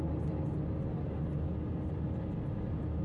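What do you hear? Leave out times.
Airbus A320 cabin noise in the climb after takeoff: the twin jet engines at climb power and the rush of air over the fuselage, a steady loud low rumble.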